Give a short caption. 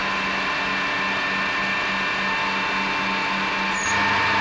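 Metal lathe running and taking a turning cut on a metal shaft.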